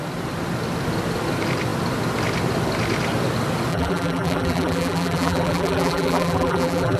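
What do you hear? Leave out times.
A vehicle engine running steadily at low revs, with voices murmuring in the background.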